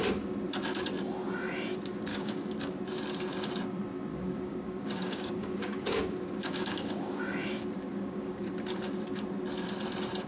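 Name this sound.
bill acceptor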